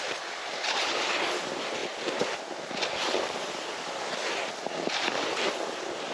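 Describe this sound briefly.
Cross-country skis scraping and gliding over hard, granular snow, a steady dense crackle of many small irregular scrapes.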